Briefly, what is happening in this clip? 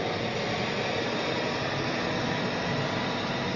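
Radio-controlled model dump truck driving, a steady mechanical running noise with no distinct engine note.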